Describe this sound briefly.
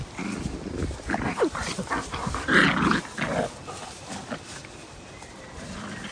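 Puppies play-fighting, with scattered small growls and yips.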